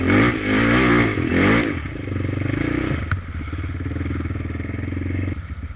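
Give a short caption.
Off-road dirt bike engines revving on a wooded trail.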